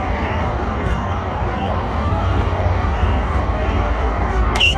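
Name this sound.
forklift beeper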